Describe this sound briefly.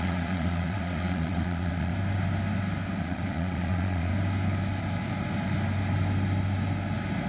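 Kubota DC-70 Plus rice combine harvester running steadily while harvesting: its diesel engine hums under the clatter and whirr of the cutting and threshing machinery.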